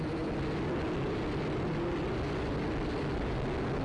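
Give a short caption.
A SYMA quadcopter's small motors and propellers buzzing loudly and steadily, close to the microphone, the pitch wavering a little as the motor speeds change in flight.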